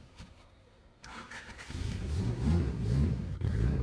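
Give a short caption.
Honda Civic four-cylinder engine running and being revved in quick, repeated rises and falls while the car is driven slowly.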